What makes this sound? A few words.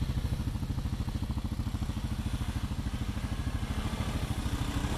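ATV engine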